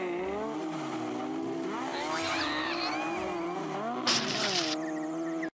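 Racing car engines running with tyre squeal, and a brief noisy burst about three and a half seconds in as a car rolls over after a collision. The sound cuts off suddenly just before the end.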